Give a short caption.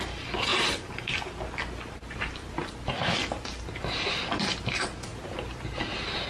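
Eating sounds: wet chewing and slurping of cheese-covered fries, with scattered short clicks of a fork against the tray.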